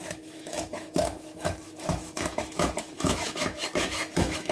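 A large knife sawing crosswise through a whole scaled fish on a wooden cutting board: a series of rasping strokes, about two or three a second, as the blade works through the scaly skin and flesh.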